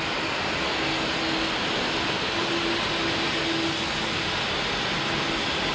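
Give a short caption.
Boeing 787 Dreamliner's Rolls-Royce Trent 1000 turbofan engines running at taxi power: a steady jet roar with a low drone held on one pitch.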